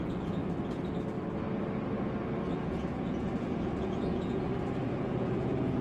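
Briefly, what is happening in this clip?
Cabin of a Mercedes-Benz Conecto NGT city bus with its M 936 G six-cylinder CNG engine idling steadily.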